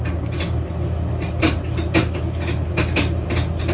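Metal spoon stirring dry flour mixture in a glass mixing bowl, clinking against the glass in a string of irregular taps, the loudest about one and a half seconds in, over a steady low hum.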